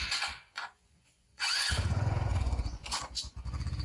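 Small motor scooter engine being started: a short burst at first, then the engine catches about one and a half seconds in and runs on with a fast, even putter.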